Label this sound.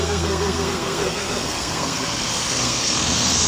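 yellowjacket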